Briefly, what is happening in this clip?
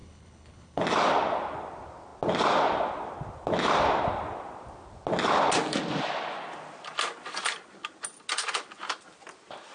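Carcano M38 6.5mm bolt-action short rifle firing six shots, each with a long echoing tail.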